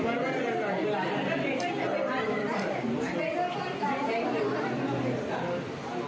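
Several people talking over one another in a room, a steady run of overlapping chatter.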